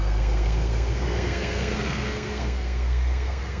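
Low, steady rumble of a motor vehicle engine running, dipping briefly about halfway through.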